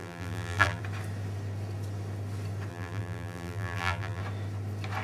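A few short knocks and scrapes of a kitchen knife on a cutting board, the sharpest about half a second in, over a steady low hum.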